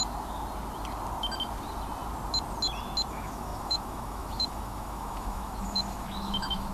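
Futaba T18SZ radio-control transmitter beeping at each button press while its dual rates are stepped down from 100 to 70. The beeps are short and high, about a dozen of them at uneven intervals.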